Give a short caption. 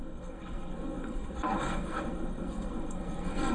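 Large kitchen knife cutting raw chicken breast on a plastic cutting board: light taps and scrapes of the blade.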